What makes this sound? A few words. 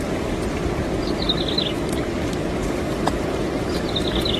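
bird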